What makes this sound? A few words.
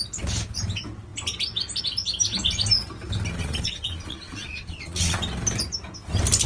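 goldfinch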